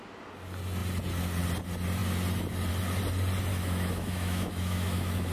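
Long-tail boat engine running steadily, a low drone that begins about half a second in.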